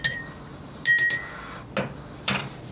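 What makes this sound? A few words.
teaspoon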